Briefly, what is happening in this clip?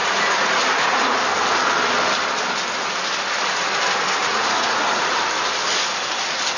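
Steady hissing noise.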